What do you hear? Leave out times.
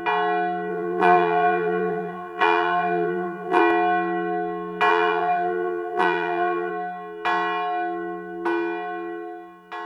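A large bell tolling.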